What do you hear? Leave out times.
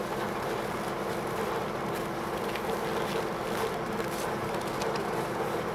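TU7A narrow-gauge diesel locomotive's V12 diesel engine idling with the locomotive standing, a steady drone with a constant hum.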